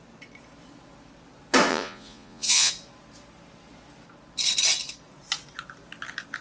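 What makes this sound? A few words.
spoon stirring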